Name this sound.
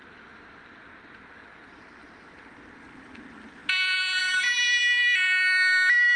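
siren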